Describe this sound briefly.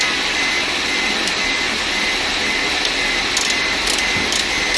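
Light clicks and taps of the Ertiga rooftop AC's plastic cover being handled and worked loose, in small clusters.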